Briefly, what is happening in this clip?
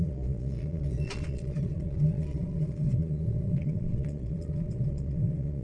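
Passenger train running, heard from inside the carriage.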